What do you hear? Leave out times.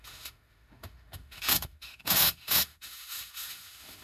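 A screwdriver bit on a long extension working a screw in plastic dashboard trim: scattered clicks and scrapes.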